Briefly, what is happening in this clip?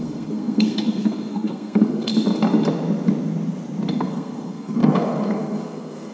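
Metal pliers working at the door of a large old oak wine barrel, scraping and clinking against the wood and its metal fittings, with several sharp clanks that ring briefly.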